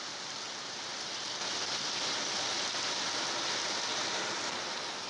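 Heavy rain pouring down, a steady hiss that grows louder about one and a half seconds in.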